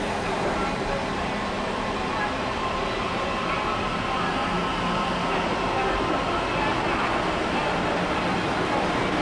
Zhongzhou Station, Tainan - in the Platform
Station broadcast messages, Construction noise, Sony ECM-MS907, Sony Hi-MD MZ-RH1